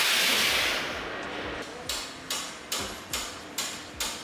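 Hammer blows in a race-car pit garage: a steady run of about nine sharp metal strikes, roughly three a second. Before them comes a loud burst of hiss lasting about a second and a half.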